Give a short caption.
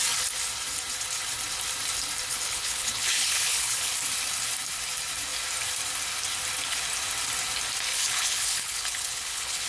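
Seasoned chicken breast pieces sizzling as they are laid into hot olive oil to brown.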